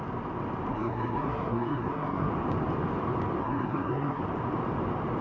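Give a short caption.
Road and engine noise of a car heard from inside the cabin as it drives.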